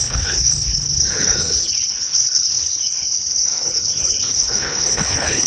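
Steady, high-pitched insect chorus, with a single sharp click just after the start.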